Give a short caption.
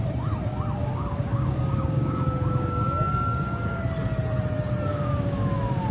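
Several emergency sirens from a passing police convoy sound together. Fast warbling yelps overlap slow wails that rise and fall.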